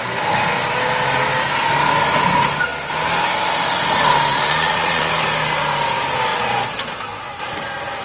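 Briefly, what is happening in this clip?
Kubota tractor's diesel engine working under load while pulling a disc plough over rough ground, its pitch rising and dropping.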